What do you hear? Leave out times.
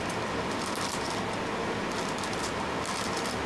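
Layers of a 5x5 Rubik's cube being turned by hand: irregular plastic clicks and clacks, now in quick runs, now single, with a few louder snaps, over a steady hiss.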